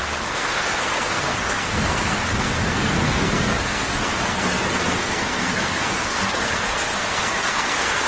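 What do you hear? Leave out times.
Steady heavy rainfall.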